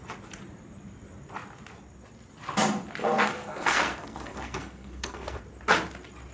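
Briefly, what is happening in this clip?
Footsteps on a floor strewn with broken brick and debris, coming as irregular scattered steps.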